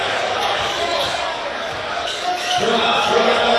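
Crowd noise in a packed gym with a basketball being dribbled on the hardwood court. About three seconds in, one voice rises over the crowd in a drawn-out call.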